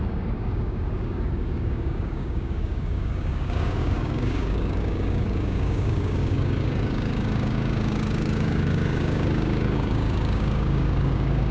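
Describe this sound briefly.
Mobile service truck's engine running steadily, its pitch shifting a few times.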